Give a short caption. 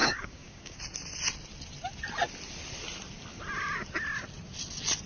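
Ducks and a goose pecking and tearing at napa cabbage leaves, their bills snapping and crunching on the leaves in scattered sharp clicks.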